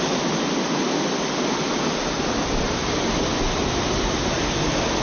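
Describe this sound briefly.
A waterfall's falling water making a steady, even rush with no change in level.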